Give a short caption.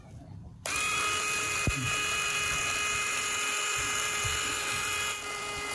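Small battery-powered DC motor whining steadily as it spins the popsicle-stick rotor of a toy plastic-bottle helicopter.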